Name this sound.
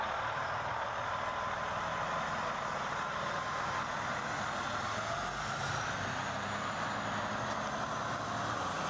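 truck engine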